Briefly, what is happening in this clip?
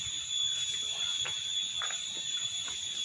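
A steady, high-pitched whine runs through the outdoor background, with scattered light clicks and a few soft low thumps.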